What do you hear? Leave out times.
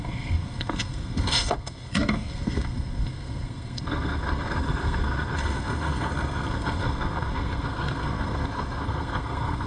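Knocks, rustling and clatter as a bass is handled on a fishing boat's deck.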